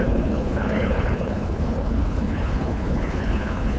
dale, Piramida, Slovenia - distant crowd of spectators
far away football match, crows and a variety of forest's small voices, young spring
6 March, 17:37